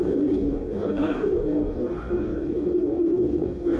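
Domestic pigeons cooing steadily, a low continuous coo.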